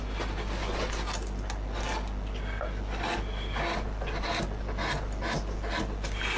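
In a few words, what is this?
carving gouge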